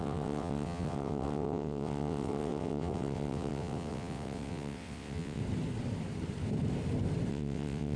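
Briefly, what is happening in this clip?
Long rolling thunder.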